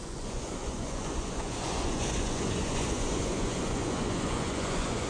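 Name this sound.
ocean surf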